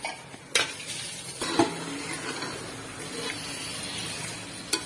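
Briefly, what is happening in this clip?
Perforated metal skimmer scraping and knocking against a metal cooking pot as raw chicken pieces are stirred into frying masala, with a sizzle underneath.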